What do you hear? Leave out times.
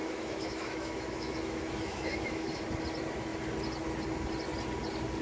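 Steady mechanical hum of a large ship's onboard machinery running: a low rumble under one constant mid-pitched tone.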